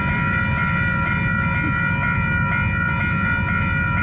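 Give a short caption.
Level-crossing warning bells ringing steadily over the low rumble of an approaching DXC-class diesel-electric locomotive.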